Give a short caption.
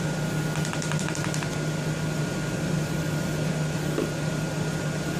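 A Shimmer Mist dauber bottle being shaken.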